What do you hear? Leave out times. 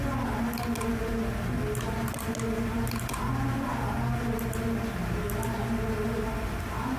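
Scattered clicks of a computer keyboard and mouse, some in quick groups of two or three, over a steady low hum.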